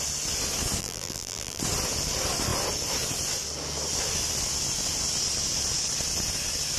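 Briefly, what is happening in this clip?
A sandblasting nozzle hisses steadily as compressed air and abrasive strip zinc coating off steel plates.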